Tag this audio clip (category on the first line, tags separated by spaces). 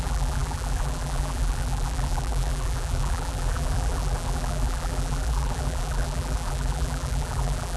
Soundscapes > Nature
nature alice-holt-forest natural-soundscape soundscape field-recording raspberry-pi meadow phenological-recording